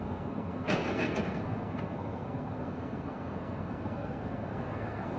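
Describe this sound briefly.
Excavator demolishing a building.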